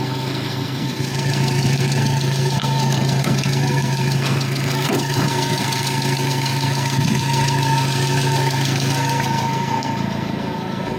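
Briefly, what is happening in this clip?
A 1994 Subaru Sambar van's 660 cc four-cylinder engine idling steadily, heard inside the cabin.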